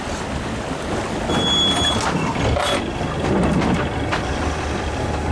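Wind and sea noise aboard a sailing yacht under way, a steady low rumble, with a short high beep about one and a half seconds in and a sharp knock about two and a half seconds in.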